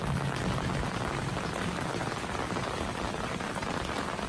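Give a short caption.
Steady rain falling, a dense hiss with many small drop taps all through.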